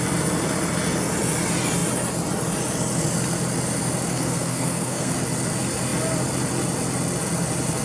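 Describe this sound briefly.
Brazing torch flame hissing steadily while a copper refrigerant line joint is heated and brazed with 15% silver solder.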